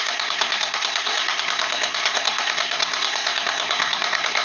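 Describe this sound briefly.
Clear-bodied airsoft MP5 firing: several separate sharp shots.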